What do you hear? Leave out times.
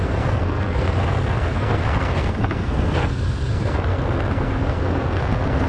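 Can-Am Outlander Max 1000 XTP quad's V-twin engine running while riding.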